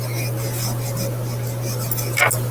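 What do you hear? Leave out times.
Pencil eraser rubbing on paper, faint, over a steady low hum.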